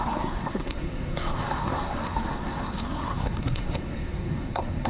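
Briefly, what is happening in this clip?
Milk poured from a carton into a small camping kettle.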